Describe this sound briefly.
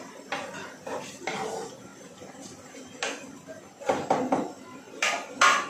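Wooden spatula knocking and scraping against a clay cooking pot as a stew is stirred: a string of irregular clicks and knocks.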